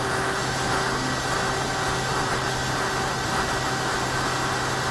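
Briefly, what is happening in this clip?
Electric motor and propeller of a ParkZone Icon A5 RC plane whining through its onboard camera over a rush of wind.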